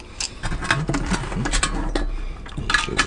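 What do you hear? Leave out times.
Stainless steel fire pit pan and frame clinking and scraping as they are handled.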